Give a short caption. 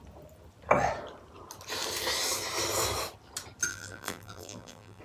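Metal forks clicking and scraping against porcelain bowls, with a few noisy stretches of ramen noodles being slurped.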